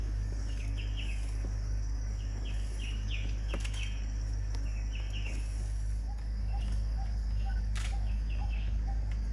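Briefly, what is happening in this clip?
Forest ambience: small birds chirping in short quick clusters, with a few sharp ticks, over a steady low rumble.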